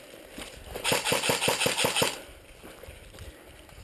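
Airsoft rifle firing a rapid string of about eight shots, roughly six a second, about a second in.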